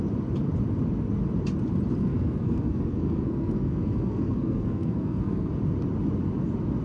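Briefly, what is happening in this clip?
Steady cabin noise of a Boeing 737 MAX 8 in flight, heard from inside the cabin: a low, even rumble of the CFM LEAP-1B engines and the airflow over the fuselage.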